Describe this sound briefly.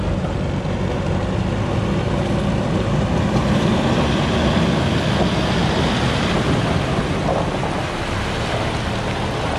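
A Toyota 4WD's engine running as it drives through a shallow river crossing towing a camper trailer, with water splashing and swishing around the tyres.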